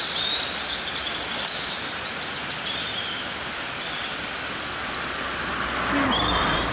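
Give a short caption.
Outdoor garden ambience: small birds chirping.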